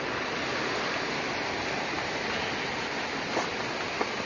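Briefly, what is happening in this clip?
Steady, even hiss of rain and running water in wet weather.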